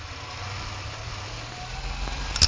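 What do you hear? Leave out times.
Several military motorcycles with sidecars approaching, their engines growing steadily louder.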